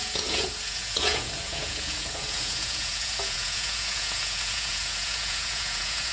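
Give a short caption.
Chopped kencur leaves, chilies, garlic and shallots sizzling in a wok while being stir-fried with a metal spatula. There is a steady sizzle, and the spatula scrapes and knocks against the pan at irregular moments.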